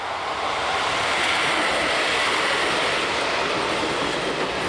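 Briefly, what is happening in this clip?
Trenitalia regional passenger train passing close by.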